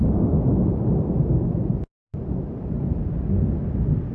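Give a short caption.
Thunder from a thunderstorm: a low rumble.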